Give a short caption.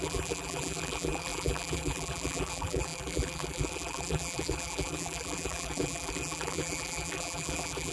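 KitchenAid Artisan stand mixer running, its dough hook kneading stiff pizza dough, with a steady motor whine. Irregular knocking and rattling throughout as the laboring mixer rocks and bounces on the counter.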